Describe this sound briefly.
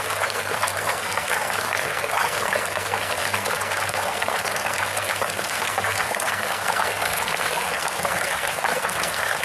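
Steady rushing water like a running stream, with fine crackles through it: a masking track of the kind used in subliminal recordings.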